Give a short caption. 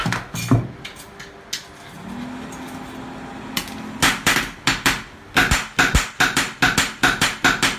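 Two hand hammers taking turns striking a steel gyuto knife blade on an anvil, a quick, even run of ringing metal-on-metal blows.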